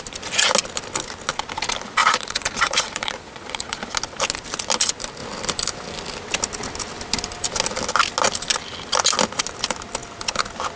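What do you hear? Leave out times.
Scattered, irregular clicks, taps and scrapes of a hard plastic laptop case being handled, turned over and worked on with a screwdriver during disassembly.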